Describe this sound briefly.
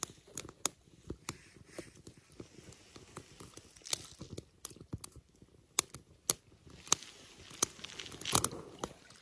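Twig fire crackling in a Firebox folding wood stove, with scattered taps and scrapes of cups and camp gear being handled.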